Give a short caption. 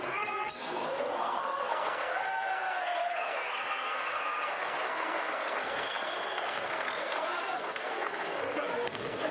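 Basketball game sound in a large sports hall: a ball dribbling and bouncing on the hardwood court amid players' and spectators' shouting, with the hall's echo.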